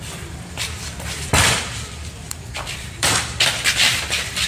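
Two sharp knocks about a second and a half apart, followed by a few lighter clicks, over a low steady rumble.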